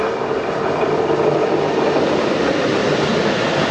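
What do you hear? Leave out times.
A train running past on the rails.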